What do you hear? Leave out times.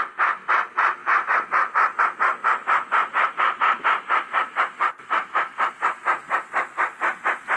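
Steam chuffs from a sound-equipped H0e narrow-gauge model steam locomotive pulling away with its coaches.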